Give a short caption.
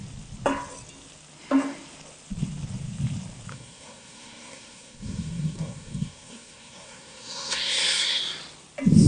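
Wooden spoon stirring almonds in a simmering sugar-and-water mixture in a pan, quiet overall.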